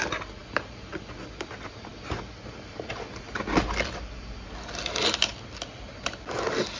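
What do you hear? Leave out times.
Cardboard pizza boxes being handled and opened: irregular taps, scrapes and rustles of cardboard and paper.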